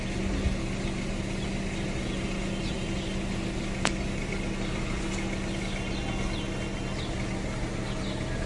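A steady low mechanical hum with several fixed tones, with faint high bird chirps scattered through it and a single sharp click about four seconds in.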